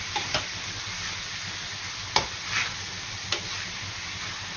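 Shredded chicken masala sizzling as it is sautéed in a stainless steel frying pan, with a spatula stirring it and scraping or knocking against the pan about five times in short, sharp strokes.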